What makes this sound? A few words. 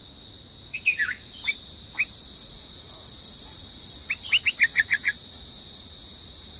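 bulbul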